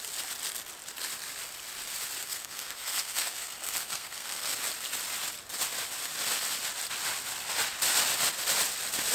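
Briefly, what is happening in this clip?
Foil crinkling and rustling as it is handled: a foil-wrapped packet being opened and a foil emergency blanket being spread and worked.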